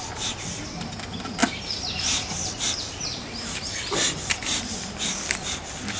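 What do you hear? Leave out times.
Beekeeping smoker's bellows being pumped: a string of short, airy puffs at irregular intervals, with small birds chirping in the background.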